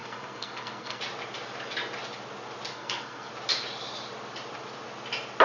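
Scattered light clicks and taps of computer parts being handled and fitted into a PC case, with a louder clatter near the end.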